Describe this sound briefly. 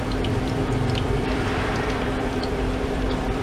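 A motor running with a steady hum over a low hiss, with a few light clicks scattered through it.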